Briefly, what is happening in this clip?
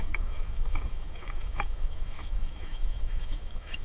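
Wind buffeting the microphone as a steady low rumble.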